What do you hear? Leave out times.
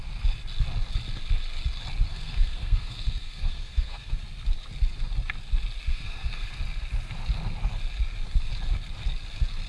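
Mountain bike rolling fast over a dirt forest trail, heard from a camera on the rider: a continuous low rumble of rapid thumps and jolts from the tyres and frame over the bumpy ground.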